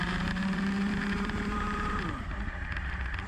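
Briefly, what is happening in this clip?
Rotax Max 125cc single-cylinder two-stroke kart engine at race pace.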